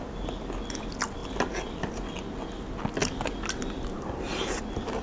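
Close-up eating sounds: a person chewing a mouthful of som tam (spicy Thai papaya salad) with shrimp and noodles, with irregular small clicks and smacks throughout. A sharper click comes shortly before the end.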